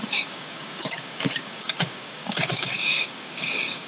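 Computer keyboard typing: a dozen or so irregular keystrokes, some in quick runs of two or three.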